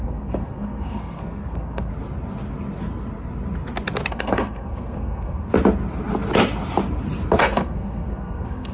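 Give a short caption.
Smartphones and their cardboard box being handled on a tabletop.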